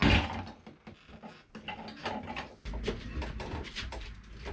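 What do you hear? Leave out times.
Manual bead-breaker tire changer being worked on a riding-mower tire.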